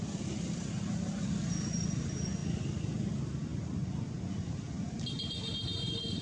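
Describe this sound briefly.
Steady low outdoor rumble.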